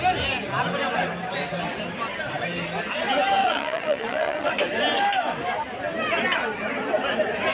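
Crowd chatter: many people talking over one another at once, no single voice standing out.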